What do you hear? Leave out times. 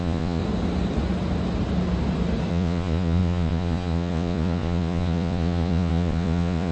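JNR EF64 electric locomotive No. 1032 hauling an E127 series electric train, giving a steady low hum over a rumble.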